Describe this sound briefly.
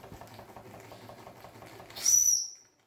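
Doll vertical toy steam engine running.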